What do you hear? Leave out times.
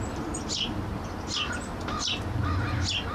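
Birds chirping.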